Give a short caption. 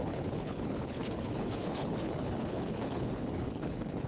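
Strong wind buffeting the microphone over the wash of rough, breaking sea: a loud, steady rumble that does not let up.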